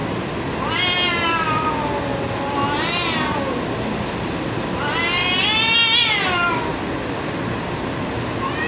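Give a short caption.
Cats yowling in a fighting standoff.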